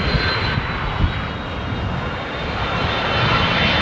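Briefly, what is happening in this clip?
Boeing 767-300ER airliner with General Electric CF6-80C2 turbofans on landing approach, passing close by.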